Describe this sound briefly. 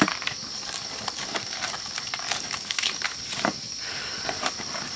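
A dried banana leaf parcel rustling and crinkling as it is unfolded by hand, with scattered sharp crackles.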